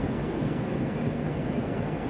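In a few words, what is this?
metro train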